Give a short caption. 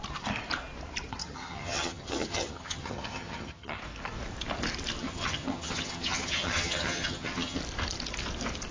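Close-miked eating of jjajangmyeon noodles in thick black bean sauce: wet chewing and mouth smacks in quick succession.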